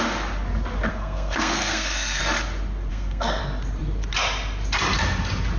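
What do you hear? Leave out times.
Cordless drill-driver run in several short bursts.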